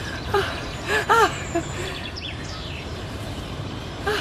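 Outdoor garden ambience with a steady background hiss and birds chirping: two short rising-and-falling calls about a second in, then a few quick descending chirps.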